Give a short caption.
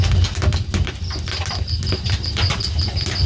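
Wood fire crackling with irregular sharp pops, over a steady pulsing insect chirp.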